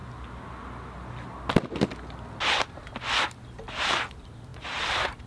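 Two sharp knocks close together, then a gloved hand sweeping sawdust off a freshly chainsaw-milled log face in about five brushing swishes.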